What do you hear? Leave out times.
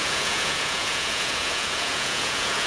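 Heavy rain pouring steadily onto trees and the ground, a dense, even hiss.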